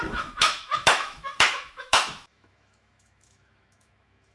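A man laughing hard and striking his hands in about five sharp smacks, roughly two a second. The sound cuts off to silence about two and a half seconds in.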